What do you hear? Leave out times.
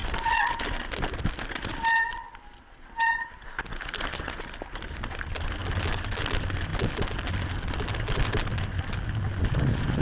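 Mountain bike running fast down a wet, rocky trail: a steady clatter and rattle of tyres and frame over stones, with wind rumbling on the microphone.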